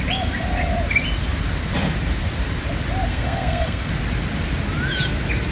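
Birds calling: a dove cooing in short repeated phrases, a group about every three seconds, with higher, quicker chirps from other birds, over a steady low rumble.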